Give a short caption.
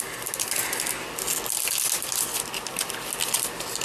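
Small metal open bezel charms clinking and jingling against each other as they are handled and gathered up: a run of light, irregular clicks.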